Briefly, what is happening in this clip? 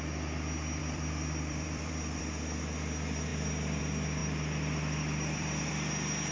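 WAP-4 electric locomotive's cooling blowers and transformer running, a loud steady hum over a broad whirring noise as the train stands and starts to move off.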